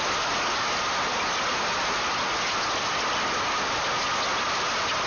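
Steady rain, a loud, even hiss with a few faint scattered ticks.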